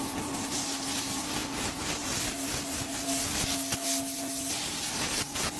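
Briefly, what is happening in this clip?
Pressure washer jet hissing against wet concrete, over the steady hum of the washer's motor.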